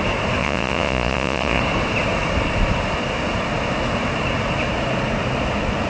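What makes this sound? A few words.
ambient noise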